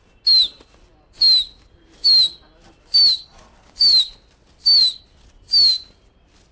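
A pigeon fancier whistling: a short, sharp, slightly falling note, repeated about once a second, seven times. This is the kind of whistle used in kabootarbazi to signal a flying flock.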